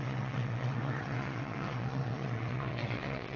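Salem 1600 coal auger drilling machine running: a steady, loud low drone under an even rough mechanical noise.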